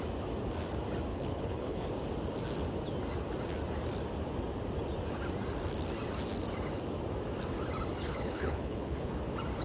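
Steady rush of river rapids, with short, irregular bursts of ratcheting clicks from a fishing reel while a hooked fish is being fought.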